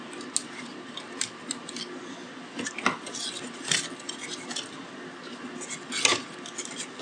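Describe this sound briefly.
Hands handling a plastic head frame and its ribbon cables and connectors.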